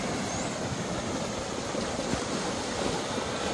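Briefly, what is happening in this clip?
Herd of cattle wading through floodwater: continuous splashing and churning of water.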